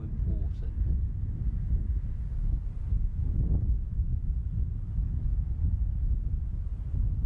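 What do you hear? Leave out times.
Wind buffeting the microphone: a steady low rumble throughout.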